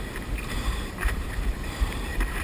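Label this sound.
paddle stroke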